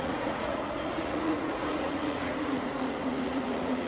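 Roosevelt Island Tram aerial cable car running along its cables past a support tower, heard from inside the cabin: a steady rumble of the carriage rolling on the track ropes, with a whine that slowly falls in pitch.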